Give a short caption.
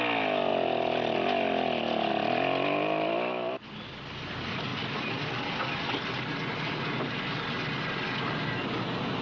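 Motorcycle engine revving as it pulls away, its pitch climbing, dipping and climbing again before holding high.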